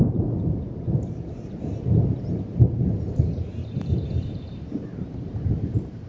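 Rolling thunder rumbling low and long, loudest at the start and slowly dying away over several seconds.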